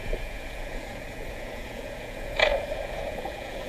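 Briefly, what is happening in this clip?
Water swishing and gurgling against an underwater camera, with a low rumble and a faint steady hum beneath it.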